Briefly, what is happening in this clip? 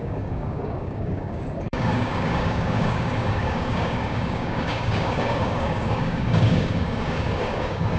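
Passenger train running at speed, a steady rumble with wheels clattering over the rails.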